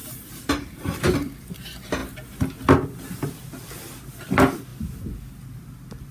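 A handful of knocks and bumps of things being handled and set down close to the microphone, the loudest about two and a half seconds in and again about four and a half seconds in, over a low steady hum.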